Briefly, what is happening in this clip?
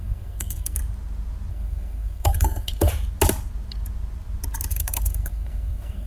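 Computer keyboard keys clicking in short, irregular clusters as text is deleted in a code editor, over a steady low hum.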